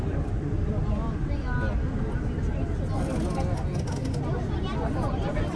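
Sentosa Express monorail running, heard from inside the carriage as a steady low rumble, with people's voices over it.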